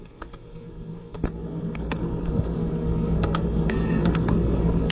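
A steady low hum with a faint high-pitched whine, under a scatter of light clicks from computer mouse buttons as files are selected in a dialog.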